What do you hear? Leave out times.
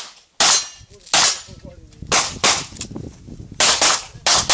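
Handgun shots fired rapidly in an IPSC practical shooting stage: dozens of sharp cracks, often in quick pairs, with short pauses between strings.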